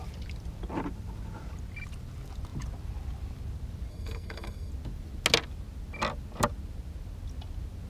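Scattered clicks and knocks of fishing gear being handled in a small boat. The loudest is a sharp knock about five seconds in, with two more shortly after, over a steady low rumble.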